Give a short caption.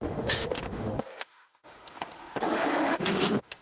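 Skateboards rolling on stone and concrete paving, with the clacks of boards popped and landed, coming in short, abrupt sections.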